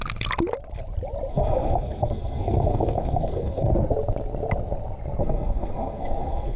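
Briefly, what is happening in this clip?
Muffled underwater gurgling and bubbling picked up by a submerged camera, with several louder bursts of bubbles and knocks.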